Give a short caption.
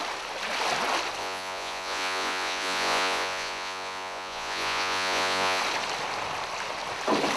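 Small lake waves washing against a gravel shore.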